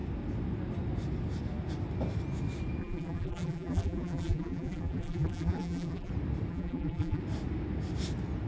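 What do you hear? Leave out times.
Wooden graphite pencil scratching across sketchbook paper while drawing, a steady run of light scraping with many short strokes.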